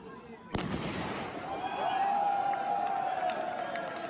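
A single loud firecracker bang under a second in, echoing briefly, followed by the crowd cheering and shouting.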